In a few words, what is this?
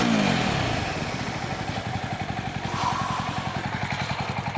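motorcycle engine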